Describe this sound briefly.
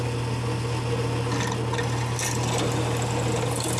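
Small drill press running with a steady motor hum.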